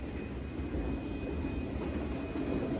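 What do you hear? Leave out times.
Diesel freight locomotive sounding its horn, a chord of several notes.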